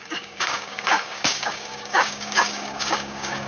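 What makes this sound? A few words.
animal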